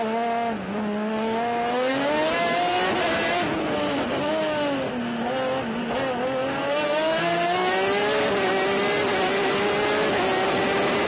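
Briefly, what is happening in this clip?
Racing car engine heard from on board an open-cockpit race car, revving hard.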